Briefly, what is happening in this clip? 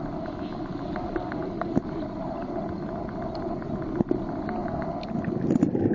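Muffled underwater rumble and bubbling from divers breathing through regulators, heard through a camera's waterproof housing.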